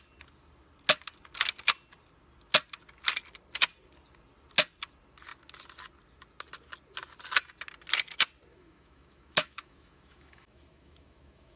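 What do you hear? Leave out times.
Air pistol (airsoft/BB) firing repeatedly.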